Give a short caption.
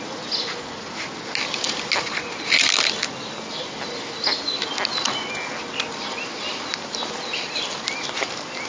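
Hedge branches and twigs rustling and snapping as they are pushed aside.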